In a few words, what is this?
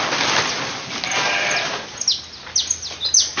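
birds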